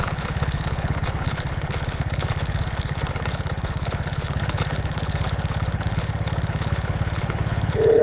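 A small motorcycle engine runs steadily, a low even rumble, while the bike rides along a dark road. About seven and a half seconds in, a much louder, slightly wavering tone suddenly starts over it.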